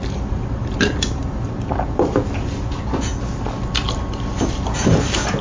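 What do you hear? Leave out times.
Close-miked mouth sounds of chewing, with scattered small clicks and crinkles.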